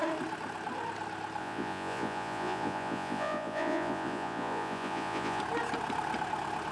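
Small narrow-gauge diesel locomotive's engine running steadily, with short high squeals and a run of sharp clicks and clanks about one and a half to four and a half seconds in.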